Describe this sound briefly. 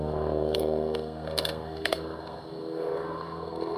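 Dog gnawing and crunching a raw venison rib, with repeated sharp cracks of bone and chewing noises, over a steady low droning hum.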